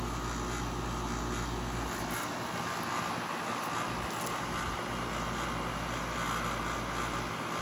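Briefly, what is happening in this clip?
Outdoor condenser unit of a 2014 Carrier 2-ton central air conditioner running in cooling mode: a steady fan and compressor hum.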